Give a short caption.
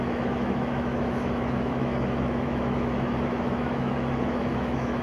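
Steady machine hum over an even hiss, unchanging throughout, with a low tone standing out.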